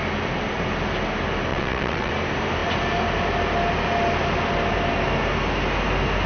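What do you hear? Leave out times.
Steady rumble and whine of a Boeing 787-8 under pushback.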